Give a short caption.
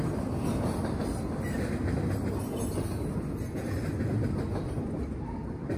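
A freight train's cars rolling past on the rails, a steady loud rumble with light clatter from the wheels.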